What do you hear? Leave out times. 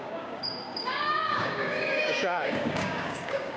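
Indoor volleyball rallies in a reverberant gym: the ball is struck and bounces on the hardwood, and players and spectators shout and call out throughout.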